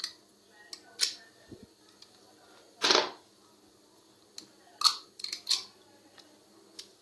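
Metal ice cream scoop clicking and scraping against a glass bowl as scoops of frozen chocolate ice cream are released into it: several short, sharp sounds, the longest and loudest about three seconds in, and a quick cluster a little after five seconds.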